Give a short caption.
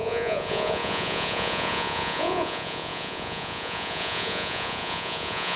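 Riders' voices.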